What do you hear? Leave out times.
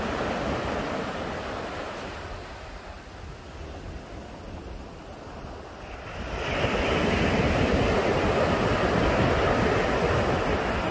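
Ocean surf breaking and washing up a beach, with wind rumbling on the microphone.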